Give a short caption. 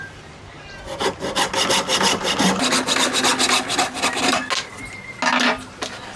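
Hacksaw cutting across a turned wooden hammer blank clamped in a bench vise.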